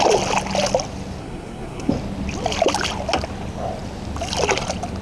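A hooked smallmouth bass thrashing and splashing at the water's surface beside a kayak: a burst of splashing at the start, two sharp knocks around the middle, and another short splash later on.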